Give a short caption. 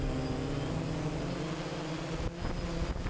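DJI Phantom quadcopter's four electric motors and propellers whirring in flight, heard close up from the drone itself.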